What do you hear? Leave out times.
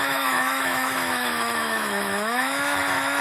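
Two-stroke petrol disc cutter running at high revs while cutting through concrete paving flags, the engine note sagging and recovering several times as the blade bites.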